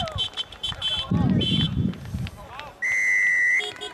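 Players shouting on the field with the thuds of a tackle, then a referee's whistle blown once in a steady, loud blast of just under a second near the end.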